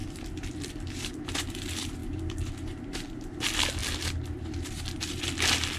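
Thin plastic wrapping crinkling and rustling as a pair of sunglasses is pulled out of it, in irregular little crackles with louder rustles about three and a half and five and a half seconds in.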